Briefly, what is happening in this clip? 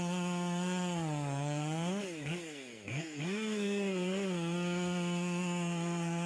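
Husqvarna 572 XP two-stroke chainsaw with a modified muffler cutting through a gum log at full throttle in four long cuts, the revs dropping briefly between them.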